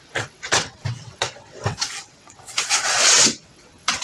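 Cardstock being handled on a plastic paper trimmer while it is scored: a string of sharp clicks and taps, then a short rasping slide about three seconds in, and a few more clicks near the end.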